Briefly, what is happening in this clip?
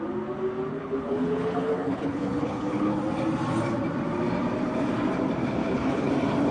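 A SkyTrain train's linear induction motor drive accelerating.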